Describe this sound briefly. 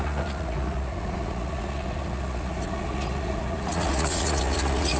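Crawler bulldozer's diesel engine running as it pushes and grades soil.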